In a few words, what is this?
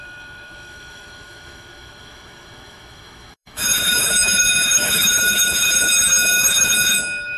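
bell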